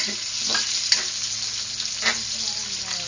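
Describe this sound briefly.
Diced red onion and bay leaves sizzling in hot oil in a metal wok, with a metal spatula clicking and scraping against the pan as they are stirred. The steady sizzle is broken by many sharp clicks of the spatula.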